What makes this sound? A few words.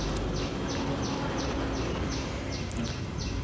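animal chirp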